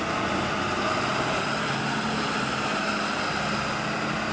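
Engine of a Ford Super Duty–based wildland fire truck running steadily as it pulls out and drives away.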